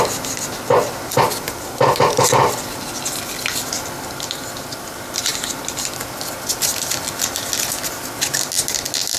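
Handling of a removable leather hanger being fitted onto a wooden knife sheath: scattered clicks and light scrapes of leather and metal fittings, with a few sharper knocks early on and a denser run of small clicks near the end.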